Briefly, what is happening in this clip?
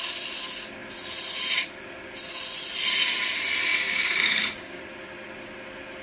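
Wood lathe running with a steady hum while a turning tool cuts the spinning wooden Indian club blank, throwing long shavings in several loud bursts of scraping cutting noise.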